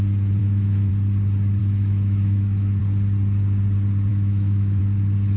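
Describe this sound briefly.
Shoe finishing machine running with a steady low hum, its cotton buffing mop spinning while a leather shoe is polished against it.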